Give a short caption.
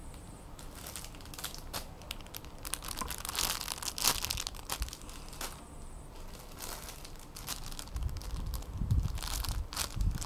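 Clear plastic bags and wrappers crinkling in irregular bursts as they are handled and turned over.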